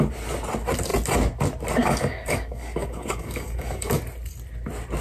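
A key jabbing and scraping at the packing tape on a cardboard shipping box, making scattered scratches and clicks, with louder knocks about a second in and again about four seconds in.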